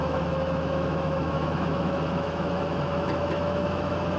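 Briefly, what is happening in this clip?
Railroad motorcar (speeder) running along the track: steady engine and wheel-on-rail noise with a whine that dips.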